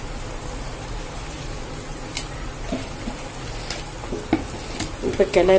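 Rice cooking in boiling spiced water in a biryani pot: a steady bubbling hiss, with a few light clicks from about two seconds in.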